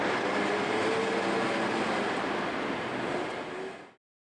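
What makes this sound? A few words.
noise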